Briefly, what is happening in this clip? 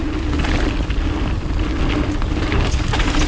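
Mountain bike riding fast down a dirt and gravel trail: tyres rolling over the ground and the bike rattling over bumps.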